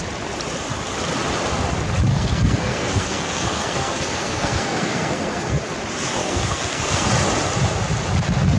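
Small sea waves washing in over rounded stones and boulders on a rocky beach, the surf swelling louder about two seconds in and again near the end. Wind buffets the microphone with a low rumble.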